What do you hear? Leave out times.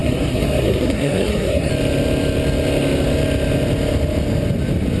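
Yamaha Grizzly 700 ATV's single-cylinder engine running steadily as the machine is ridden along a dirt trail.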